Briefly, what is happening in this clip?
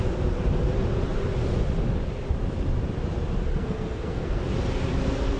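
John Deere 7R 330 tractor's six-cylinder diesel running steadily under load while pulling a Köckerling Quadro cultivator, with a droning engine note. For the first part, wind buffets the microphone with a heavy low rumble.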